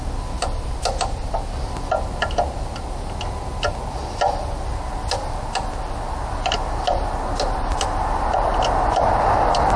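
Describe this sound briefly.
Ratchet wrench clicking.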